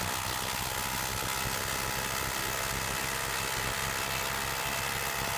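Black & Decker 8-volt cordless impact driver running steadily under load, its impact mechanism hammering as it drives a 3-inch deck screw into a 2x4.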